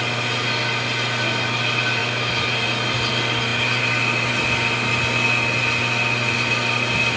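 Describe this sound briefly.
Metal lathe running steadily as its cutting tool faces the clutch surface of a flywheel, taking down the worn face. A constant hum with a faint high whine from the cut.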